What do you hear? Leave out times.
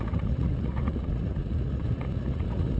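Airflow buffeting the microphone of a wing-mounted camera on a hang glider in flight: a loud, steady, low wind rush.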